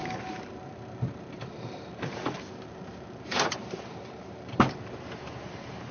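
Low steady rumble inside a vehicle cab with a few scattered clicks and knocks, then a sharp click near the end as the passenger door latch is opened for someone to get in.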